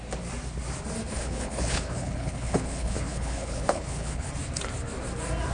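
Whiteboard being wiped with an eraser: a faint, steady rubbing with a few small clicks.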